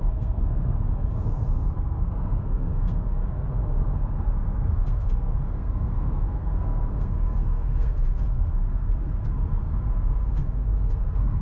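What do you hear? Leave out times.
Car being driven: a steady low rumble of engine and road noise that holds an even level throughout.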